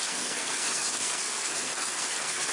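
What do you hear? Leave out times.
Heavy rain pouring onto an asphalt parking lot, a steady, even rush of countless drops hitting the wet pavement.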